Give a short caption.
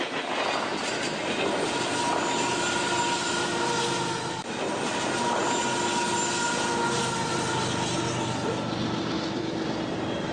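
Double-stack intermodal container cars rolling past with a steady rumble and the clickety-clack of wheels over the rails.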